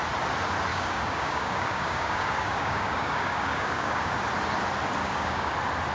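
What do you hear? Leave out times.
Steady distant rumble and hiss as a Comeng electric suburban train approaches from far off along the line, still faint.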